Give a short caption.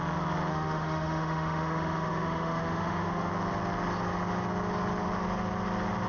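Tandem paramotor trike's engine and propeller running at takeoff and climb power.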